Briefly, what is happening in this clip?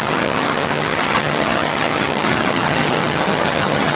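Small ocean waves breaking and washing up a sandy beach.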